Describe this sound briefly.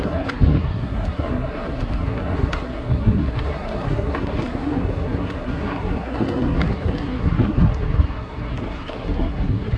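Mountain bike being ridden along a dirt trail: wind on the microphone and steady rumble from the tyres and frame, with frequent small rattles and knocks from the bumpy ground.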